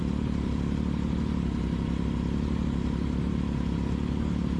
Sound effects > Other mechanisms, engines, machines
clip prätkä (7)
Motorcycle, Supersport, Ducati